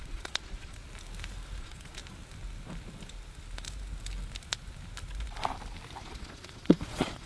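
Scattered light crackling and ticking of hands working cord through a skinned beaver carcass. Near the end come two sharp knocks as a wooden stake is brought down onto the carcass on the log.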